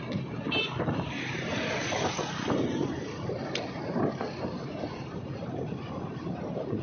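Wind buffeting the microphone on a moving motorbike, with the engine running underneath as a low, uneven rumble.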